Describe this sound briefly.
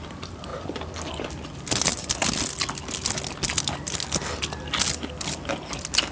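Close-miked eating with the hands: chewing and crunching of crispy sisig and fried fish, with irregular clicks and crackles as the fish is picked apart.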